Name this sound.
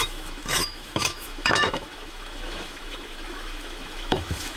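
knife chopping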